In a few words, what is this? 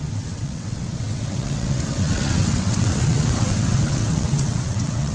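background noise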